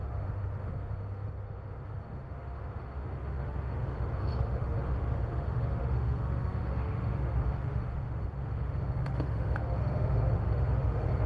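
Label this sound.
wind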